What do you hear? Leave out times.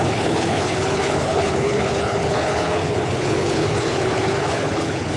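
Sprint car V8 engines racing at speed, a steady loud drone whose pitch rises and falls as the cars throttle through the turns and down the straights.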